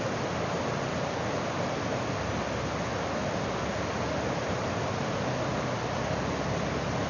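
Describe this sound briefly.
Fast mountain stream rushing over boulders and small cascades: a steady, unbroken rush of water.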